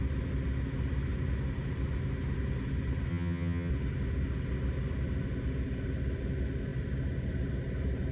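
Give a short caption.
Semi truck idling with a steady low diesel rumble.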